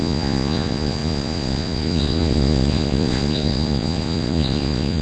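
Outdoor ambience: a steady, high-pitched insect drone, with short chirps repeating about once every second or so, over a low background rumble.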